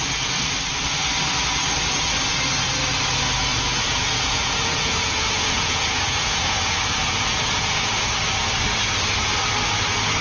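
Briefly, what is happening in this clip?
Band sawmill cutting lengthwise through a very large mahogany log.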